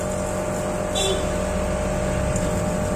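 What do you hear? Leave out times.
Steady electrical hum of a phone nano-coating machine running while its hose is held to a smartphone.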